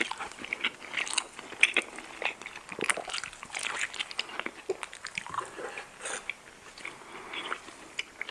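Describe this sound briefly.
Close-miked eating.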